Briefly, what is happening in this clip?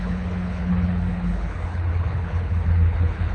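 Low rumble of passing road traffic.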